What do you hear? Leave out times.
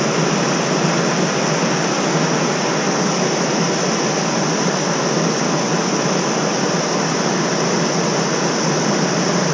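Steady hiss of heavy rain mixed with the rush of a river and waterfall during a thunderstorm.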